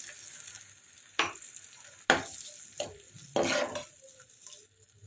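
Sauce sizzling in a nonstick pan, fading as water goes in, while a steel ladle stirs it, knocking sharply against the pan a few times and scraping once near the end.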